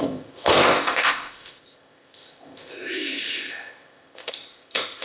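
Prone leg-curl machine worked through repetitions: a loud clank about half a second in, then a hiss with a falling squeak around the middle, and sharp clicks near the end.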